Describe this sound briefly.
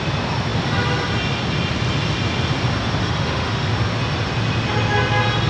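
Steady traffic noise from motorbikes waiting at a level crossing, with a few short horn toots.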